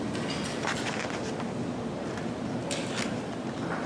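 Steady low room hum in a large meeting chamber, with a few short clicks and rustles of people shifting and handling things: a cluster about half a second in and another just after two and a half seconds in.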